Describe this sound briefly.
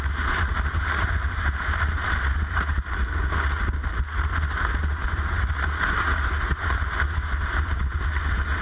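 Cross-country ski gliding over groomed snow, heard through a camera mounted on the ski itself: a steady rushing hiss of the ski base on the snow over a constant low rumble carried up through the mount, with some wind on the microphone.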